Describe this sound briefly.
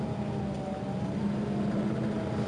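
Mercedes-Benz Citaro city bus's diesel engine idling at a stop, a steady low hum.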